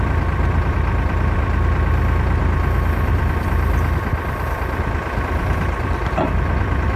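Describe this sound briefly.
Kioti tractor's diesel engine running steadily while it drives a hydraulic log loader.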